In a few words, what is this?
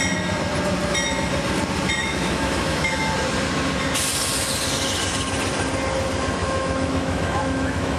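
passenger train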